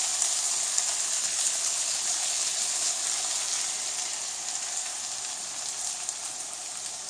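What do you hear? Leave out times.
Hot frying pan of bacon and vegetables sizzling as beaten eggs are poured slowly into it, a steady hiss that gradually fades.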